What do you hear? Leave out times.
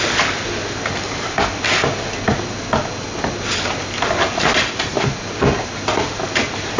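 Irregular light clicks and taps with soft rustling, from a Border Collie puppy shifting its paws on a wooden floor and rubbing against a person while being hugged.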